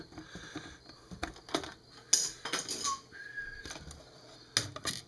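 Scattered light clicks and knocks of a plastic bug zapper racket's handle parts being handled and fitted together, with a cluster of clicks around the middle and another shortly before the end.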